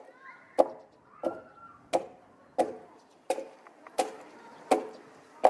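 Axe chopping into a timber beam in steady, even blows, about three every two seconds: nine sharp wooden knocks.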